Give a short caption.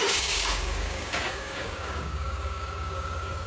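A metal clank.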